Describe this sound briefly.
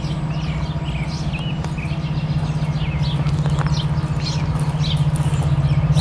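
Birds chirping over a steady low diesel drone that grows gradually louder: a diesel freight locomotive approaching on the line.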